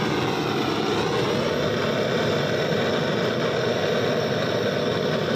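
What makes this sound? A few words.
gas torch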